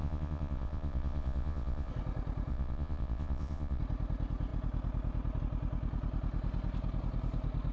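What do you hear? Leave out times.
Honda CB500X's parallel-twin engine running at low speed with an even, steady pulse as the bike rolls to a stop at the kerb.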